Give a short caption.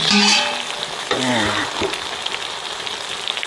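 A whole fish frying in hot oil on a large flat iron pan, a steady high sizzle throughout.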